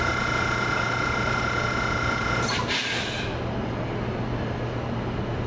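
JR Freight HD300 hybrid locomotive standing with its equipment running, a steady high-pitched whine of several tones over a low hum. About two and a half seconds in there is a sharp click and a short hiss, the whine cuts off, and a lower steady hum carries on.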